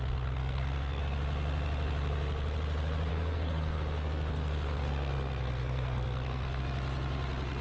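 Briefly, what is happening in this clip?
International Harvester 956 XL tractor's six-cylinder diesel engine running steadily under load while pulling a reversible plough, a deep, even engine note.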